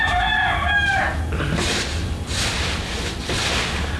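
One drawn-out, high-pitched animal call lasting about a second and a half, at the start.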